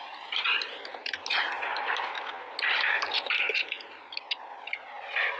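Irregular clicking and tapping of a computer keyboard and mouse, over a steady background hiss.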